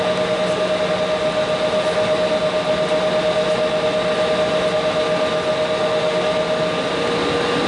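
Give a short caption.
Cabin noise of an Embraer 170 airliner with its GE CF34 turbofans running as it moves onto the runway for takeoff.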